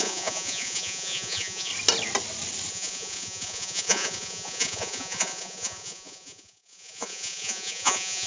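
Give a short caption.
Shredded cabbage and onion sizzling as they fry in a metal kadhai, stirred and scraped with a flat metal spatula that clinks and scrapes against the pan many times.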